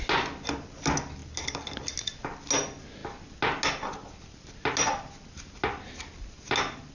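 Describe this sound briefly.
Steel parts of a South Bend lathe's gear bracket being handled and fitted back together by hand: irregular clinks and clanks of metal on metal.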